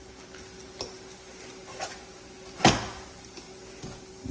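A cooking utensil tapping and knocking against a frying pan as chicken pieces are chopped up in it: light taps about once a second, with one sharp clack about three seconds in.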